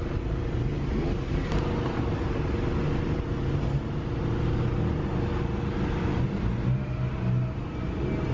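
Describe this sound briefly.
Car engines idling and being revved, heard from inside a car, with the engine note rising several times as cars pull away.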